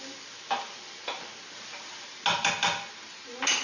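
Spoon stirring chopped vegetables in a stainless steel stockpot and knocking against the pot: two light knocks, then a quick run of three sharp ones about two and a half seconds in and one more near the end. Under it, a steady faint sizzle of the vegetables cooking in oil.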